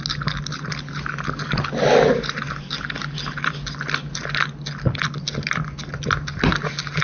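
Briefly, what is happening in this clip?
Boston terrier lapping water from a bowl: a steady, rapid run of wet tongue laps and slurps with no break.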